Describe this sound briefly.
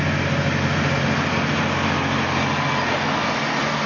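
KiHa 47 diesel railcar pulling away.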